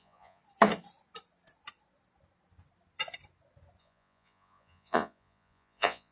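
Sharp metallic clicks and clinks of hand tools working on the timing end of a VW 2.0 FSI engine. Four louder clicks come one to two seconds apart, with fainter ticks between them.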